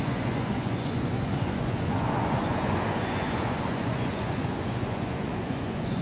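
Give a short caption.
Hong Kong Light Rail Phase 1 car pulling away from the platform.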